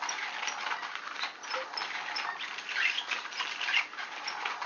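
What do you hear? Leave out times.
Cat's Meow battery cat toy running.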